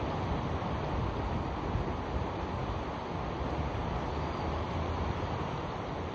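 Heavy monsoon rain pouring onto a flooded road, a dense steady hiss, with a low rumble of motor traffic driving through the standing water.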